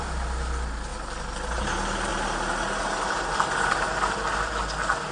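Mitsubishi L200 pickup's 2.3-litre diesel engine pulling away past, a low drone with road noise that eases off slightly as the truck drives away.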